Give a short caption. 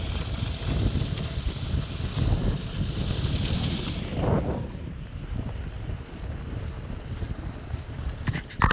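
Wind buffeting the microphone, a steady low rumble.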